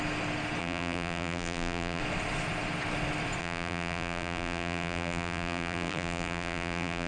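John Deere 6155R tractor running steadily, driving a PTO-powered winged topper as it cuts rushes, heard from inside the cab: an even drone with a constant hum.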